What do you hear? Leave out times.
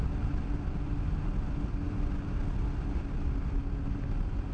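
Snowmobile engine running steadily at trail speed over a heavy low rumble, its pitch wavering slightly.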